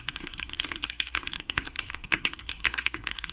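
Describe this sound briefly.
Typing on a Matrix 8XV 2.0 mechanical keyboard with lubed Milky-top Tealios linear switches in a top-mounted aluminium plate, DCS keycaps, no dampening foam.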